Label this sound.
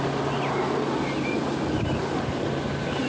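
bird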